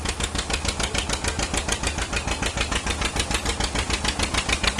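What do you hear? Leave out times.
John Deere 620 tractor's two-cylinder engine running steadily with a fast, even beat, driving the threshing machine by belt.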